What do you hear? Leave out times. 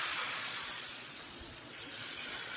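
Egg-and-maida batter sizzling as it is poured onto a hot, lightly oiled dosa tawa.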